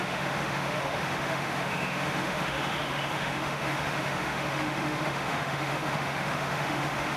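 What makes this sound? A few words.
fire truck engine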